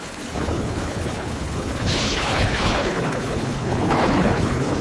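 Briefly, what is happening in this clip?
Thunderstorm.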